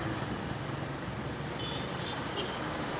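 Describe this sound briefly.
Road traffic driving past: trucks, cars and motorcycles with engines running and tyres on the road.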